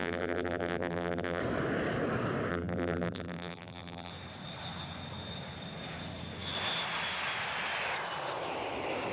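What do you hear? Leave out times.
MQ-25 Stingray's turbofan engine: a steady high whine.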